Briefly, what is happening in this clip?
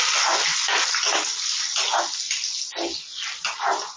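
Chopped onions frying in hot oil with a faint, steady sizzle, stirred with a metal spatula that scrapes and clicks against a non-stick kadai.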